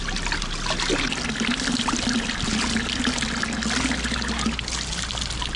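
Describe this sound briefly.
Water trickling and splashing steadily, with many small irregular splashes.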